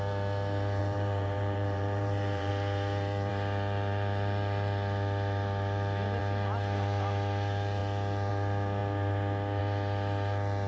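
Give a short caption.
Electric motor driving a fishing kayak, humming steadily at one pitch.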